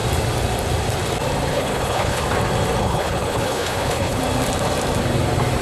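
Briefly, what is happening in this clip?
Belachan chicken deep-frying in hot oil: a steady sizzle and crackle over a low hum.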